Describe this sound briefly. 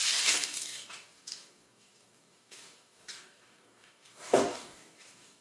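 Cardboard packaging scraping and rustling against a hardwood floor as a dog noses and plays with it, with scattered light clicks.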